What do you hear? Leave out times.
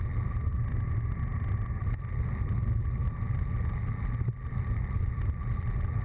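Wind rumble and road noise on the microphone of a bike-mounted action camera moving at riding speed, with a steady faint whine over it.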